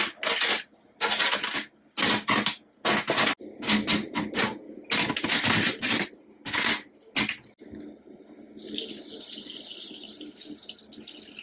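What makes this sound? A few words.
metal parts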